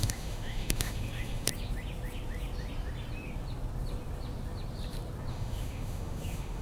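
Small birds chirping in quick, short, high twitters throughout, over a faint steady low background rumble. Two light clicks sound within the first two seconds.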